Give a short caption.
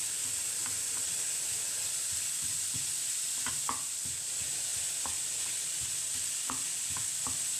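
Minced beef and onions frying in a shallow pan, sizzling steadily while a wooden spatula stirs the mince, scraping and tapping against the pan.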